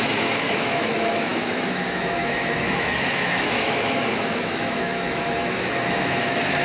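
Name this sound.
vacuum cleaner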